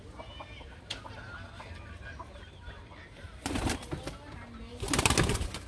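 Domestic pigeon's wings flapping in two loud bursts, a short one a little under four seconds in and a longer one about five seconds in, over faint bird calls.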